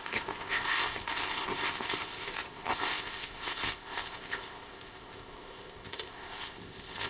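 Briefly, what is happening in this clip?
Hobby knife slitting the plastic shrink-wrap on a cardboard kit box.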